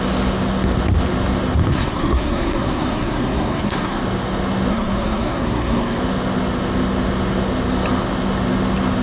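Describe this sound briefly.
Steady hiss and electrical hum from a webcam microphone.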